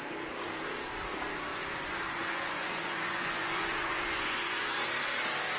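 A car's engine running at an even pitch with tyre noise, growing louder, then cutting off abruptly near the end.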